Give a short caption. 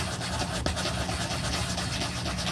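Soft sandpaper rubbing over the scuffed white leather toe of a Common Projects Achilles sneaker in quick, short strokes, smoothing the scuff.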